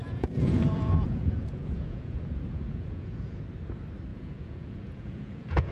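Large No.10 (shakudama, about 30 cm) aerial firework shells bursting: a sharp boom about half a second in and another near the end, each followed by a long rolling rumble.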